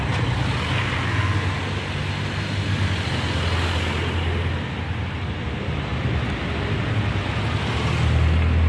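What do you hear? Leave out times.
Road traffic: motor vehicle engines running and passing, their engine notes rising and falling.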